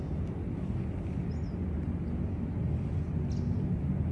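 Outdoor background: a steady low rumble, with a few faint high bird chirps now and then.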